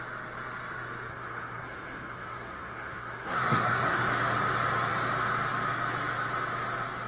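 Static hiss from a television tuned to a channel with no signal, steady white noise over a faint low hum. It grows clearly louder about three and a half seconds in.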